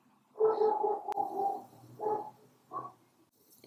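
Dogs calling: one long, steady call about half a second in, then two short calls.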